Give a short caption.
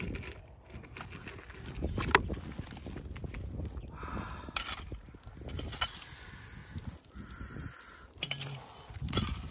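Wind buffeting the microphone, with scattered clicks and rattles of small stones and gravel being handled.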